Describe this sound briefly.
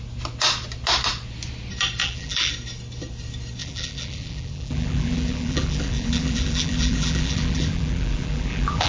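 Painting supplies handled on a wooden desk: hard clinks, knocks and scrapes as a watercolour paint set and palette are moved and a brush works in the pans.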